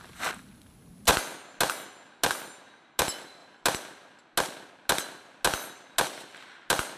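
A 5.56 Galil ACE rifle with a 16-inch barrel firing ten rapid semi-automatic shots, a little under two a second, each with a short ringing tail, after two lighter clacks of the rifle being handled. The string runs the magazine empty, with the bolt locking back on the last round.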